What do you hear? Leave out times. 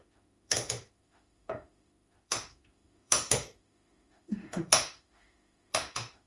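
Metal spoon clinking against a drinking glass while stirring green juice: a dozen or so sharp clinks at irregular intervals.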